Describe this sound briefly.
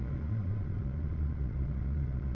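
Diesel regional train running steadily at about 100 km/h: a continuous rumble of engine drone and wheels on rail.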